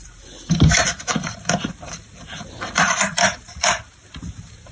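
Handling noises: a scatter of light clicks and knocks about a second in, then a tighter cluster of sharper clicks about three to four seconds in.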